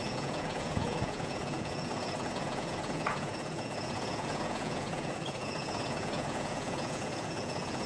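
Steady mechanical running noise with a faint high whine, and a single light click about three seconds in.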